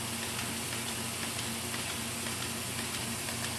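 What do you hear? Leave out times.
Baum 714 Ultrafold air-feed paper folder running with its air pump on: a steady machine hum and air hiss, with faint fast ticking as sheets feed through the folding rollers.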